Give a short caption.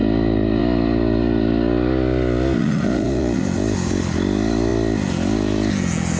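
Dirt bike engine revving up and falling back again and again as the bike is ridden hard around a motocross track, pitch rising through each gear and dropping off for corners.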